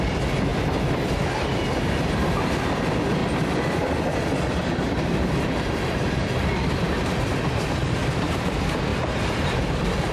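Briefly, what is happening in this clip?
Freight train of hopper cars and tank cars rolling past close by: a steady, loud rumble of steel wheels on the rails.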